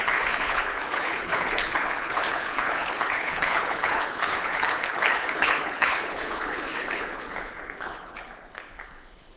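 An audience of schoolboys applauding in an assembly hall, a steady patter of many hands clapping that fades away near the end.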